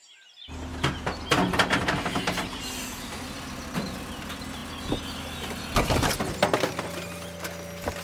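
Toy excavator's bucket breaking down a miniature brick wall: clusters of clattering and crunching as small bricks break and tumble, over a steady low engine hum. A brief drop-out comes just before the clatter starts.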